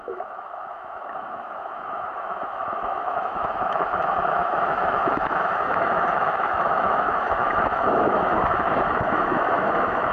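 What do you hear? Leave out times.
Muffled underwater noise picked up by a camera in a waterproof housing: a steady hiss with small bubbling clicks.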